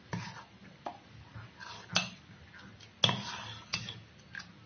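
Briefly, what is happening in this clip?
Steel ladle knocking and scraping against a stainless steel bowl while stirring thick mango pulp: about ten irregular clinks and scrapes, a few of them ringing briefly.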